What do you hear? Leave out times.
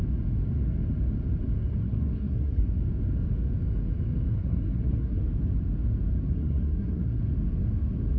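Airliner cabin noise on approach: a steady low rumble of the jet engines and airflow heard from inside the cabin, with a faint steady engine hum above it.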